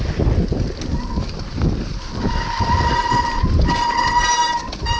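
Bicycle brakes squealing in a high, steady tone that starts about a second in and breaks off and resumes a couple of times as the brakes are applied, over wind and trail rumble while riding.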